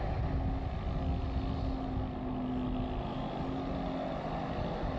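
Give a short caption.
4x4 SUV engine revving hard and held at high revs as it drifts in circles with wheels spinning on wet mud, the engine pitch dipping and climbing again several times.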